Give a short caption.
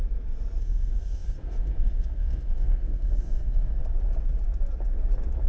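Jeep Wrangler driving slowly along a gravel lane, heard from its bonnet: a steady low rumble of engine, tyres and wind, with scattered small ticks from the gravel.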